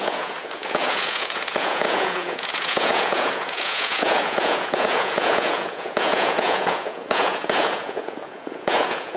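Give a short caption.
Aerial fireworks going off in quick succession: dense crackling and banging throughout.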